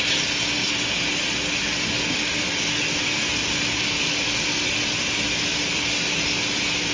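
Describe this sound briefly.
Bathroom sink tap running steadily while water is splashed onto the face.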